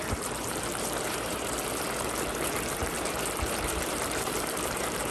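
Chicken stir-fry sauce simmering in a nonstick pan on a gas burner: a steady sizzle and bubbling as the cornstarch-thickened sauce reduces over low heat, with a few faint knocks.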